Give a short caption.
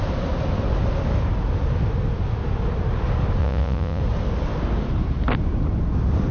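Steady wind rushing over the microphone in paraglider flight.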